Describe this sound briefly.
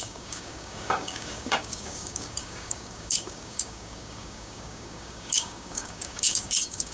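Stacked bangles on the wrists clinking in dozens of short, irregular jingles as the hands pick up and set small beads.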